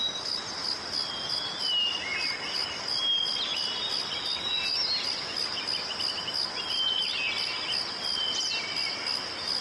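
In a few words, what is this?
insects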